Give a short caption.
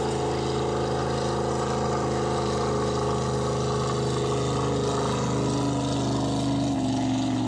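Eliminator Daytona performance boat's engine running hard at speed.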